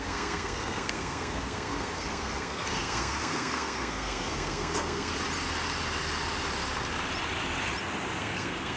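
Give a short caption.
Heavy diesel trucks and a bus passing on a mountain hairpin road.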